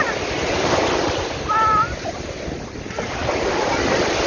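Small waves breaking and washing up the sand in the shallows, the surf swelling twice. A short high-pitched child's call comes about two seconds in.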